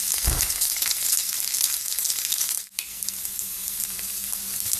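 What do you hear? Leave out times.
Bacon strips frying on a griddle.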